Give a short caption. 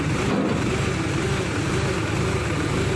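Diesel engine of a hydra mobile crane running steadily while the crane holds its load up at the roof.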